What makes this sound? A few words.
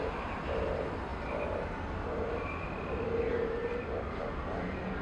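ride ambience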